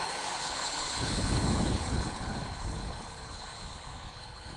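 Syma X8W quadcopter's motors and propellers whining in flight, a steady high buzz that wavers slightly in pitch as it manoeuvres and gets quieter toward the end as it flies farther off. A low rumble swells about a second in and is the loudest part.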